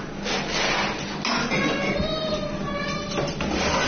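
A spoon scraping and knocking against a pan while spreading pancake batter, with one sharp clink about one and a half seconds in and smaller taps after it.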